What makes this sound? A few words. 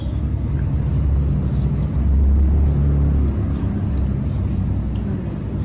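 rumble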